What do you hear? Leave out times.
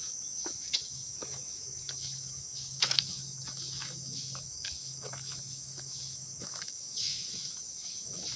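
Insects buzzing steadily in a high-pitched chorus, with a person's footsteps on a dirt track and a few scattered knocks.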